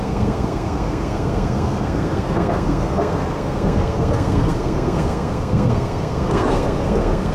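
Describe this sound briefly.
Stockholm metro train running, heard from inside the car: a steady rumble with a faint motor whine rising in pitch as the train gathers speed. Sharp clicks and knocks come now and then.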